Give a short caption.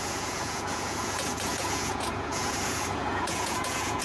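Scattered light clicks and taps over a faint steady workshop background as the quilted upholstered headboard panel is handled and fitted against the plywood bed base.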